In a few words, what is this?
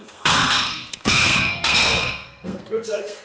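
dumbbells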